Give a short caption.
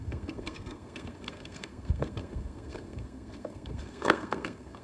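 Scattered light clicks and taps of hard plastic as a toy water-bead blaster pistol is handled and a small battery is pushed into it.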